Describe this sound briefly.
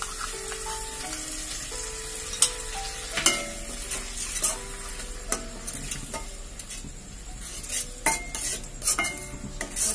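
Spice paste and freshly added yogurt sizzling in a stainless steel kadai, stirred with a metal spatula that scrapes and clinks against the pan.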